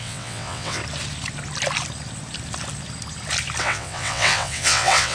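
Small engine running steadily with an even low hum, as of the water pump whose hose drains the pond. A few short, sharp noises come over it between about three and a half and five seconds in.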